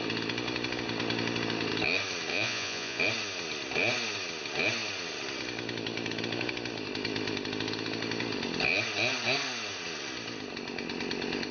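Poulan 3816 chainsaw's 38 cc two-stroke engine idling, blipped to high revs and straight back down five times from about one and a half seconds in and three more times near the end, checking the freshly adjusted carburetor with the low-speed mixture set a tiny bit rich.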